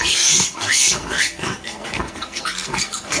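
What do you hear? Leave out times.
Newborn piglets squealing and grunting in a string of short calls.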